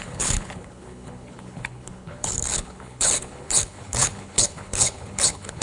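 Hand ratchet with a socket extension clicking as bolts are snugged down under a car's front bumper: two clicks, a pause of about a second and a half, then steady clicking at about three clicks a second.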